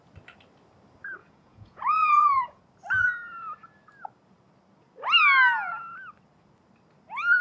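Two-week-old kittens mewing: a run of short, high-pitched mews, each rising and falling. The loudest comes a little past the middle, where two kittens call at once.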